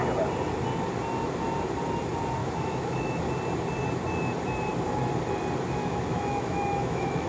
Hasselt, Belgium - gliding flight
recording of a gliding flight around kievit airport (Hasselt) in aircraft Twin Astir II. Recorded with zoom H5 This recording has been edited to a 15min. piece.